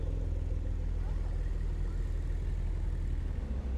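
Porsche 992 flat-six engine running at low revs with a steady low note as the car rolls slowly past.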